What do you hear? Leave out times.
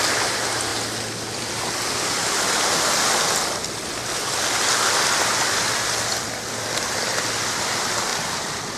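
Water washing in waves.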